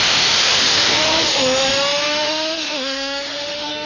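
Open-wheel single-seater race car launching from the start line at full revs and accelerating away, its engine note climbing, dropping at two upshifts about one and a half and three seconds in, and growing fainter as it pulls away.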